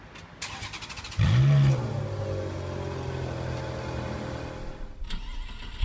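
Ferrari 430 Scuderia Spider V8 cranked by its starter, catching with a loud rev flare and settling to a steady idle. About four and a half seconds in, a Lamborghini Gallardo V10 cranks and catches with its own loud flare near the end.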